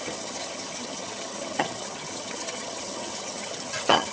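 Diced onions sizzling in hot oil in a pot, a steady hiss. A sharp click comes about one and a half seconds in and two louder knocks near the end.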